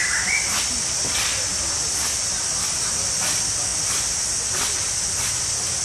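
Steady high-pitched insect chorus, continuous, with faint pulses about every two-thirds of a second; a short rising chirp sounds just after the start.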